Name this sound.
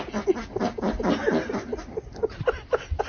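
laughter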